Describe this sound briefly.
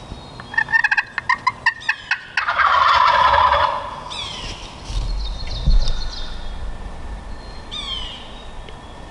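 Wild turkey sounds.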